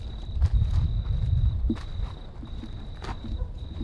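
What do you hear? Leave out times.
A cricket trilling on one steady high pitch in long stretches with short breaks. Over it come footsteps and the crackle of dry weeds being pushed through, and a low rumble that is the loudest part.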